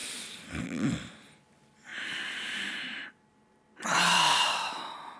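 A man breathing heavily as he wakes in bed: long, noisy breaths with a short grunt about half a second in, and a loud, long sigh starting about three and a half seconds in.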